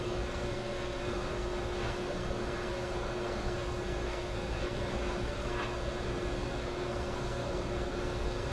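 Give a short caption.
Steady electric motor hum with a constant low tone.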